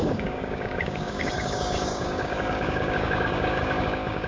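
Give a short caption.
Paramotor trike's Vittorazi Moster 185 two-stroke engine running at a steady speed.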